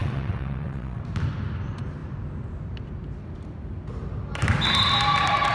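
A basketball bounced on a gym floor a few times, about once every half second to second, as a shooter readies a free throw. About four and a half seconds in, a sudden louder burst of quick squeaks and scuffs as players' sneakers scramble on the court.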